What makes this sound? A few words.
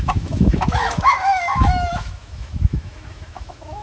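chicken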